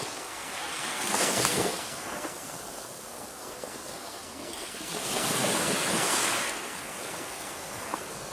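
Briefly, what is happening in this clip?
Sea waves breaking on the shore.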